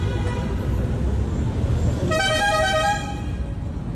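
Steady rumble of street traffic, with a vehicle horn honking once for about a second just past the middle; a fainter horn fades out near the start.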